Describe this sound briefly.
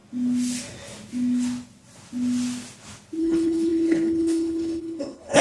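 Workout interval timer counting down.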